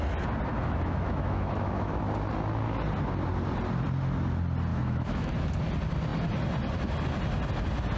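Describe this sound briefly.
A motor vehicle running.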